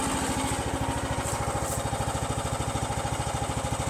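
Kymron YH14 mini excavator's Briggs & Stratton gas engine idling, an even rapid putter at a steady pitch, getting a little quieter over the first second or so.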